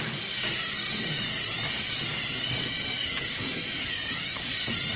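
Small electric motor of a battery-powered toy train engine whirring steadily, with a faint wavering whine.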